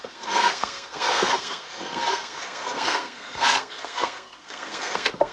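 A crosscut hand saw cutting through a log in steady back-and-forth strokes, one rasping stroke about every three-quarters of a second.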